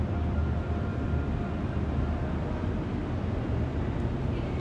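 Steady low rumble and hiss of a shopping-mall interior's ambience, picked up by a moving camera.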